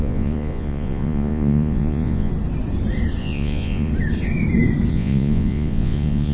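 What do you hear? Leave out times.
Small wild birds chirping and tweeting here and there over a steady low rumble.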